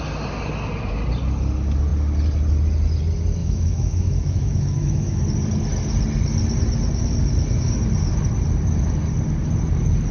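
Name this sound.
car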